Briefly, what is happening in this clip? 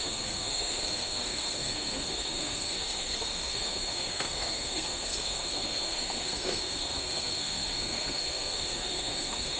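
Steady night-time jungle ambience: insects droning in constant high tones over an even hiss of flowing river water.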